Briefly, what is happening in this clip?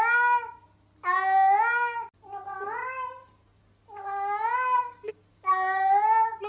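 Domestic cat meowing repeatedly.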